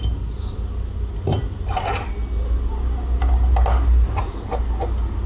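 Scattered small clicks and taps of hands handling an opened iPhone and a precision screwdriver on a work mat, with a couple of short, faint metallic rings. A low steady hum runs underneath.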